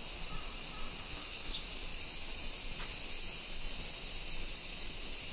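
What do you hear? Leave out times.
A dense chorus of cicadas: a steady, high, unbroken buzz that slowly grows louder.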